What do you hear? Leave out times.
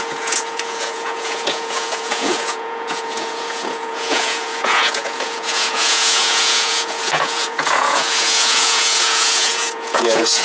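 A cardboard radio box is opened and its styrofoam packing is slid out and handled, giving rubbing, scraping and scattered knocks.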